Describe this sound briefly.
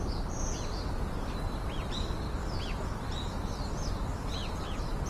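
Small birds chirping in short, high calls scattered throughout, over a steady background hiss.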